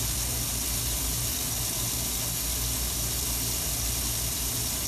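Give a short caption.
Tap water running steadily into a stainless steel sink while a wet surgical scrub brush rubs over the fingers and hand.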